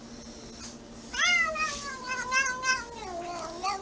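A black-and-white domestic cat giving one long, drawn-out meow that starts about a third of the way in, slides down in pitch and wavers before it fades near the end.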